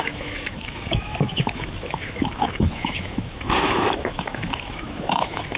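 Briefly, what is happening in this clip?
Shepherd-dog puppies gnawing on bones, with faint scattered cracks and crunches.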